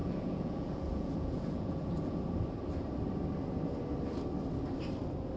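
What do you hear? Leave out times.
Toronto streetcar running along its route, heard from on board.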